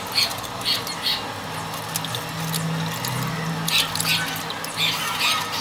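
Wet squishing of hands rubbing and scrubbing boiled sea-snail meat in a steel bowl of water, in short soft bursts every half second or so. This is the slime being scraped and washed off the cooked shellfish meat.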